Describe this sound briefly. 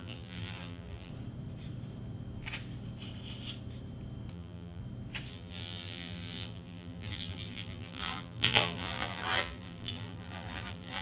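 Craft knife cutting through foam board in short, scattered scratchy strokes.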